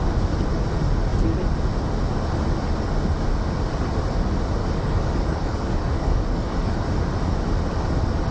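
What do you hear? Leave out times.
Steady road noise inside a car's cabin while driving on a snow-covered street: engine and tyres making a low, even rumble.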